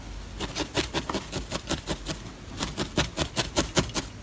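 A felting needle repeatedly stabbing through carded wool into a foam pad, a quick even run of short pokes at about four or five a second that starts about half a second in.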